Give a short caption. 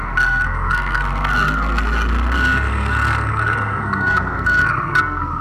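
Diesel engine of a Komatsu GD555 motor grader running under load.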